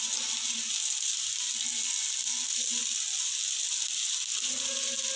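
Dahi (hung-curd and cheese) kebab patties sizzling steadily as they fry on a flat nonstick tawa over a low flame, one side already browned.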